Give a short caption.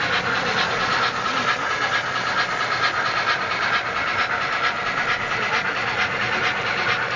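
O-scale model train running on the layout: a steady rolling noise with a fast stream of fine clicks from the wheels on the track, and a steady hiss.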